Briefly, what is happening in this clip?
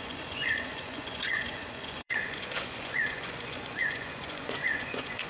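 Hillside forest ambience: a steady high-pitched insect drone.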